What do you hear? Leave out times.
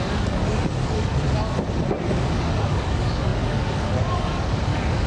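Steady engine and traffic noise.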